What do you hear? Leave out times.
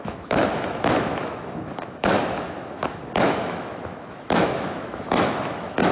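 A skyshot firework tube firing its shots in quick succession.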